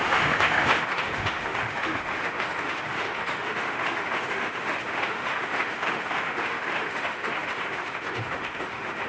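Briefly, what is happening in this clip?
Audience applauding.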